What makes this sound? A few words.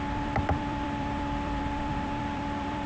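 computer mouse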